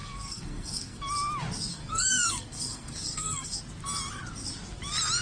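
A kitten mewing: a string of about six short, high-pitched mews that rise and fall in pitch, the loudest about two seconds in.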